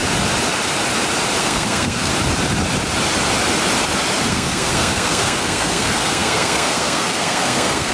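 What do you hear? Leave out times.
Waterfall close by, water pouring down a rock face into a plunge pool.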